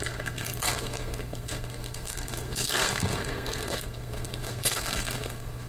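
Foil wrapper of a Japanese Pokémon booster pack crinkling and tearing as it is opened, in short bursts, loudest about three seconds in.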